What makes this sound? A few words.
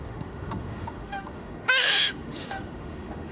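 waterfowl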